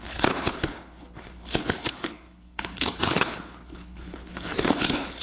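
Hands opening a cardboard shipping box: the flaps and lid are scraped, rustled and lightly knocked in four bursts of handling about a second apart.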